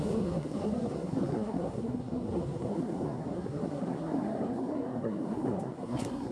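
Wind buffeting the microphone of a riding two-wheeler, mixed with its engine and tyre noise at steady road speed, with a steady rumble throughout.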